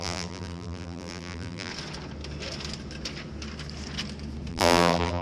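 Two gunshots about five seconds apart, each very loud with a long echo dying away inside an indoor firing range; small clicks and knocks between them.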